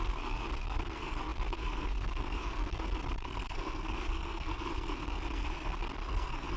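Heavily distorted, effect-processed logo audio: a loud, steady, harsh noise with a strong low hum, dipping briefly about three and a half seconds in.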